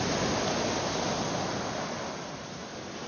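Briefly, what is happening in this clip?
Small sea waves breaking and washing up the shore.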